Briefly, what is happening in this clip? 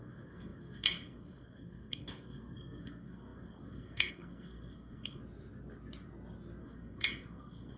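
Buck Reactor 702 folding knife being opened and closed over and over.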